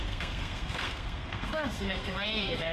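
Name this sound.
sliding door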